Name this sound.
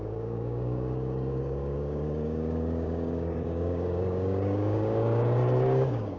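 motorcycle engine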